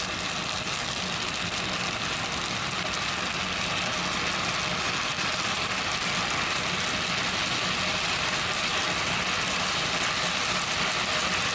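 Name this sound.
frying sausages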